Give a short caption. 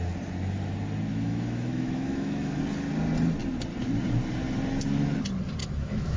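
A heavy truck's diesel engine, heard from inside the cab, pulling away out of a turn. Its pitch climbs steadily as it accelerates.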